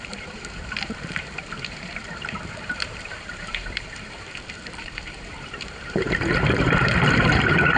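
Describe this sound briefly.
Scuba diver breathing underwater through a regulator.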